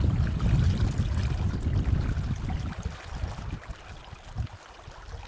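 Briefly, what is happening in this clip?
Shallow river water rushing and sloshing around a wading angler's hands.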